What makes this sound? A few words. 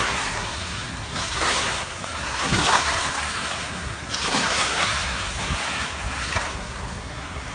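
waves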